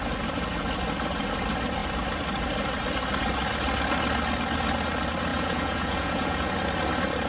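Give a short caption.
Twin Wright R-2600 radial engines of a North American B-25 Mitchell bomber running steadily as it taxis, an even, unbroken drone.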